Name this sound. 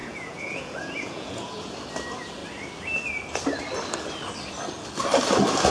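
water splashing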